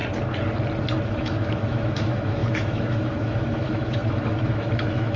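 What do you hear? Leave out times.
Coconut-milk seafood stew simmering in a pan on a tabletop hot plate: a steady bubbling hiss. Scattered small clicks and smacks of chewing and eating crab by hand sound over it.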